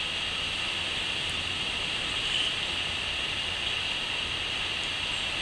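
Crickets chirping in a steady, high-pitched drone, with a few faint, brief calls standing out over it.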